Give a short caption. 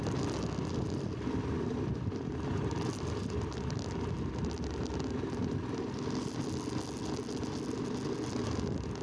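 Steady rumble of a vehicle travelling over a dirt track, with wind buffeting the microphone.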